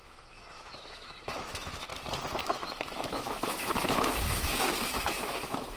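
Mountain bike passing close on a rough trail: tyres crunching and clattering over rocks and gravel. It grows louder to a peak about four and a half seconds in, then fades.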